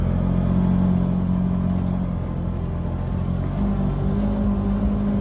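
Engine of a farm utility vehicle running steadily as it drives across a paddock. Its drone dips in pitch about two and a half seconds in and rises again a second or so later as the speed changes.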